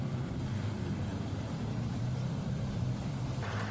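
Land Rover Defender engine running steadily under load as the truck churns through muddy creek water, with water splashing and rushing around it. Near the end a brighter hiss of water and engine noise comes in.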